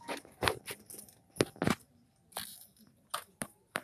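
A series of short, sharp clicks and knocks at irregular intervals, about nine in four seconds, with quiet gaps between.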